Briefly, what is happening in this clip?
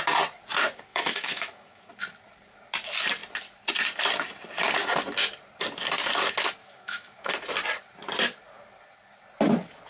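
Handling sounds of a mug of tea being made: a run of short irregular clicks, taps and rustles as a tea bag and sugar go into a ceramic mug.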